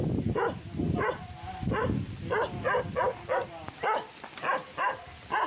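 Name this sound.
dog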